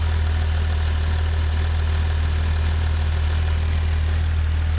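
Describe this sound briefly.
Porsche 911 GT3's 3.8-litre flat-six idling steadily with the engine lid open, a constant low drone.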